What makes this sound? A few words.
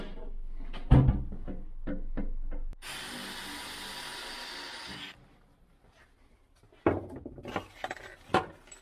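power drill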